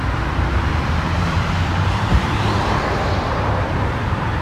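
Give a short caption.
Mark VII ChoiceWash XT in-bay automatic car wash running, heard through the bay's glass wall. Its water spray and brushes make a steady hiss over a low machinery hum.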